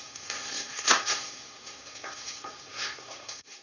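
Chef's knife cutting a fennel bulb on a plastic chopping board: several separate short knocks of the blade through the bulb onto the board. A faint steady background hum cuts off abruptly near the end.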